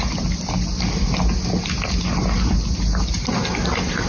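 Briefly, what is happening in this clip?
Kittens eating wet cat food from a bowl: faint, irregular chewing and smacking clicks.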